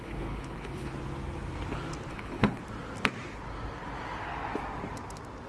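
Steady low hum with two sharp knocks a little over half a second apart near the middle.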